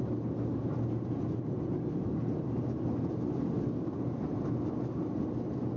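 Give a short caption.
Narrow-gauge park steam train heard from aboard a moving carriage: a steady rumble of wheels running on the rails.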